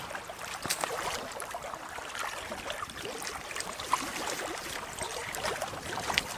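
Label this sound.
lapping water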